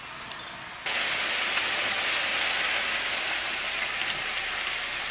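Chicken frying in a pan on a gas stove, a loud steady sizzle, as a packet of seasoning sauce is poured in. The sizzle starts suddenly about half a second in, after faint room sound.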